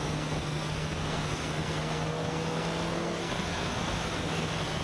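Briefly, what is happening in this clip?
1996 Acura Integra sedan's four-cylinder engine, breathing through a cold air intake and 2.5-inch exhaust, running at a steady drone that climbs slowly in pitch, with brief rising revs a few times. Heavy wind and road noise from the moving car runs under it.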